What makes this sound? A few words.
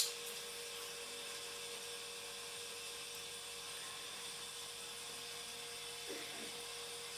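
folding knife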